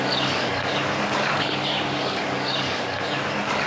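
Outdoor ambience: small birds chirping again and again over a steady low hum.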